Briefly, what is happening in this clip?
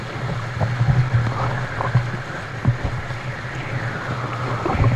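Whitewater rapids rushing and splashing right against the camera on a canoe pinned on a rock, with a steady low rumble and occasional sharp knocks.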